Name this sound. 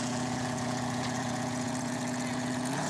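boat engine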